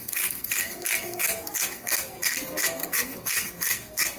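Hand-twisted pepper mill grinding pepper onto raw chicken breasts, a rhythmic grinding of about three grinds a second.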